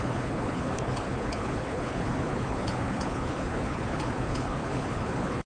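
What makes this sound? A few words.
room noise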